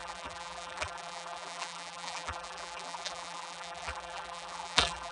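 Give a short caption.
Small plastic clicks and taps as plastic trim parts of a scale model car are handled and pressed into place, scattered and sparse over a steady hiss.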